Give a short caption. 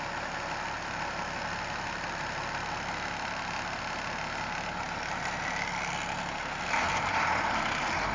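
School bus engine idling steadily.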